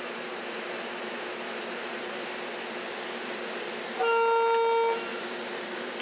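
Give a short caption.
Steady hum and blower noise from a SEPTA Silverliner IV electric commuter railcar.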